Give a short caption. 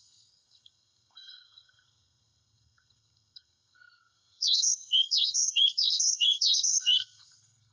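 Cinereous tit (gelatik batu) singing: three loud bursts of rapidly repeated two-note phrases.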